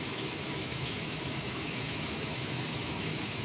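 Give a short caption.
A steady, even hiss, with a few faint brief clicks.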